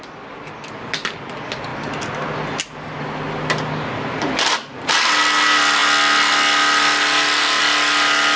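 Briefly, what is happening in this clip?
Panasonic EZ1PD1 compact impact driver hammering a long screw into timber.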